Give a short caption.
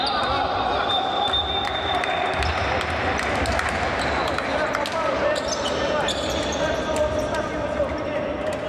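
Basketballs bouncing on a hardwood court with many sharp knocks, under players' voices echoing in a large sports hall.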